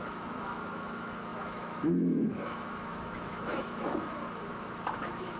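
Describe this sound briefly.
Steady hum of a high-pressure drain jetter's pump motor running, with a few short knocks and clicks of hose and gear being handled.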